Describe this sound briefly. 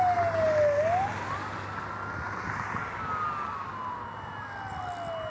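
Police vehicle siren sounding loudly in a slow rising-and-falling wail.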